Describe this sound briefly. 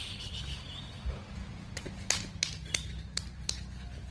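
German Shepherd puppies giving short, high whines and yelps now and then.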